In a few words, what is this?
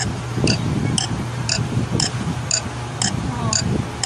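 ticking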